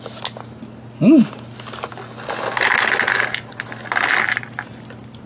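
Foil ration pouch crinkling as dried papaya pieces are shaken out of it onto a plastic tray, in two rustling stretches about a second apart. Just before, about a second in, there is a short vocal hum.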